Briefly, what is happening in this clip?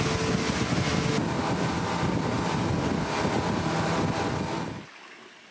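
Motorboat running fast over open sea: engine noise under rushing water spray and wind buffeting the microphone.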